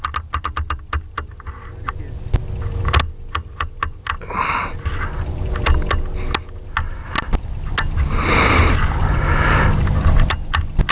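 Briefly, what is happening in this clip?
Handling of a scoped air rifle.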